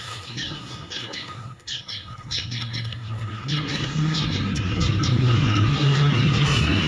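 Birds chirping in many short, quick, high chirps through the first half. After that, a low rumble grows louder and covers them.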